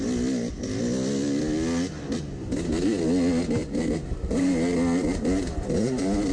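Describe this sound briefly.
Yamaha YZ250X two-stroke single-cylinder dirt bike engine revving up and down over and over as it is ridden hard, heard from on the bike.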